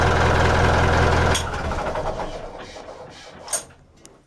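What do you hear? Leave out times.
Yanmar inboard marine diesel idling steadily.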